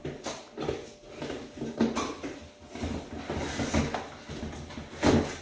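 Large cardboard monitor box being opened by hand: flaps scraping and rustling, with irregular knocks and one louder thump about five seconds in.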